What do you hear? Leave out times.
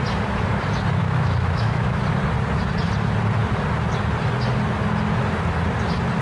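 Steady rain falling, an even hiss, with a low rumble underneath that swells a few times and short high-pitched ticks scattered throughout.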